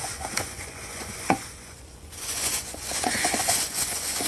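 Plastic wrap crinkling and rustling as a wrapped plastic container is taken out of a cardboard box, with a few light clicks. The crinkling gets louder about halfway through.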